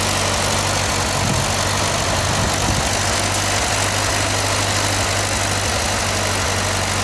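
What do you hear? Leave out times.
Ford 8N tractor's four-cylinder flathead engine idling steadily.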